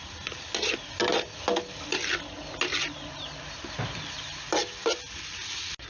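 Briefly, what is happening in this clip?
Chopped chicken gizzards sizzling as they stir-fry in a metal wok, with a metal spatula clacking and scraping against the pan in quick strokes as the pieces are tossed.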